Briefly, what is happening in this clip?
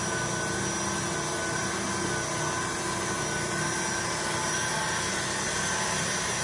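Cosen C4 band saw blade cutting through a 72.2 mm round bar of SAE 304 stainless steel with coolant flowing: a steady machine hum under a cutting hiss.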